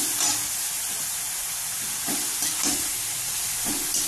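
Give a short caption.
Grated radish sizzling in a little oil in a steel kadhai while a metal spatula stirs it, scraping and clicking against the pan at irregular intervals. The sizzle slowly dies down.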